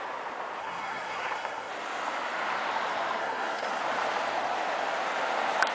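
Turbofan engines of an Embraer ERJ-145-family regional jet on final approach with gear down: a steady rushing jet noise that grows a little louder about one and a half seconds in. A short click near the end.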